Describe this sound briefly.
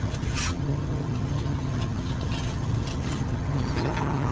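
Hand pruning shears snipping through a gourd's vine stem, with a few faint clicks and rustling as the cut gourd is handled, over a steady low hum.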